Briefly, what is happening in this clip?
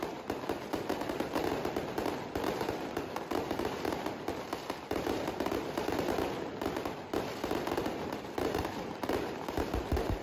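Fireworks barrage from multi-shot aerial cakes fired in a street: a dense, unbroken crackle of many bursts and pops.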